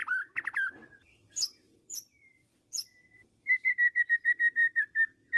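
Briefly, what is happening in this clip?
White-rumped shama (murai batu) singing loud, varied whistled phrases and sharp notes.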